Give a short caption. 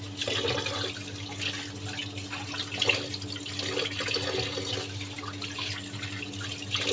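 Kitchen tap running into a plastic basin of water in a steel sink while small fish are rinsed and rubbed clean by hand, with irregular splashing.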